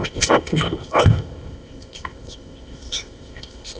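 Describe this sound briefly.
Small paperboard box being handled.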